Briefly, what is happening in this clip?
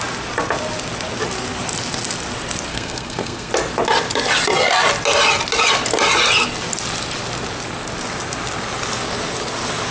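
Rolled egg omelette sizzling steadily on a nonstick griddle pan, with three runs of quick scraping and tapping strokes from plastic spatulas pushing and rolling the omelette across the pan.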